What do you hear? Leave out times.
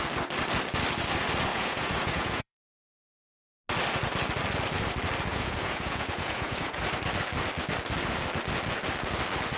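Strings of firecrackers going off on the ground in a rapid, continuous crackle of bangs.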